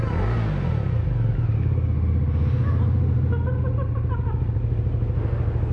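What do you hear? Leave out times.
A Voge motorcycle engine idling steadily at a constant speed.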